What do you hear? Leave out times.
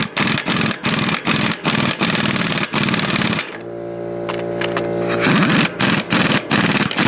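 Pneumatic impact wrench hammering in repeated bursts as it tightens bolts on a New Holland H6750 disc mower's cutter bar.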